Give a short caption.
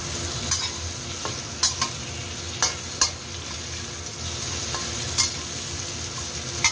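Shrimp sizzling in hot oil with garlic and ginger in a stainless steel wok, a steady frying sound. A metal utensil scrapes and clicks against the wok as the shrimp are turned.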